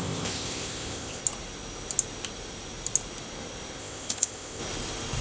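A few scattered, light clicks over faint room tone.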